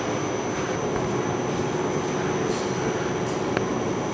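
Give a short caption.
Workroom ambience of a bakery production line: a machine hums steadily with a thin high whine, while metal trays and a steel ring cutter knock and clatter as sponge cake layers are handled.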